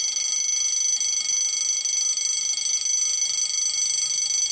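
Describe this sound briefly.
Level crossing warning bell ringing continuously, a high steady ring that signals an approaching train while the barriers lower.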